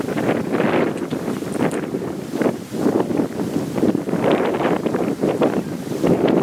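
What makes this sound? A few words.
wind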